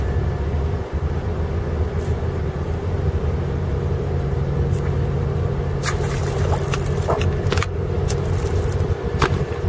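Boat engine idling with a steady low rumble, joined by a few sharp clicks from about four and a half seconds in.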